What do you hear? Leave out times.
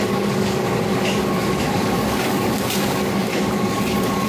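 A steady mechanical hum holding several fixed pitches, with scattered light clicks and taps over it.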